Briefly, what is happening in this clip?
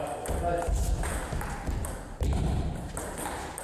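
Table tennis ball clicking off the bats and the table in quick, uneven runs during rallies.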